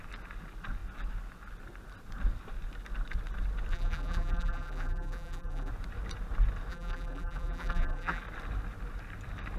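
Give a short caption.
Mountain bike riding down a snowy dirt trail: wind rumbling on the microphone over tyre noise and the rattle of the bike on bumps, with a few sharp knocks.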